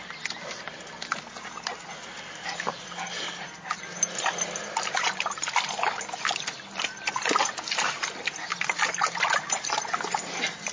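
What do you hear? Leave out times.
Mini dachshund splashing and biting at the water in a shallow plastic kiddie pool.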